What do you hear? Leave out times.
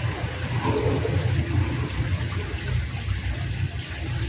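Steady wind rumble and hiss across the microphone.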